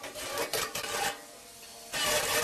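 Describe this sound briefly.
Electric angle grinder grinding the cut edges of a steel oil drum, a harsh metal-on-abrasive rasp over the motor's steady whine.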